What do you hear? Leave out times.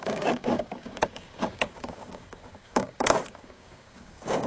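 Vinyl J-channel rubbing, scraping and knocking against vinyl siding as it is worked into place, in an irregular run of rubs and light knocks.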